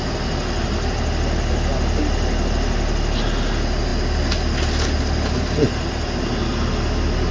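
Night-time outdoor ambience: insects trilling steadily over a low hum, with a few faint clicks and one brief soft sound past the middle.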